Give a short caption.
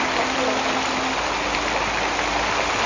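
Steady rushing and splashing of water pouring off a structure onto the surfaces and pool below.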